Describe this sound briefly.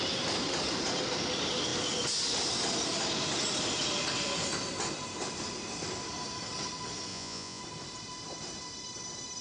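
R188 subway train on the elevated 7 line pulling into the station.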